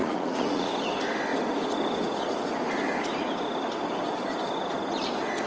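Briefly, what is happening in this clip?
Evening outdoor ambience: a steady low background rumble, with scattered short bird calls and a high, steady tone that comes and goes several times.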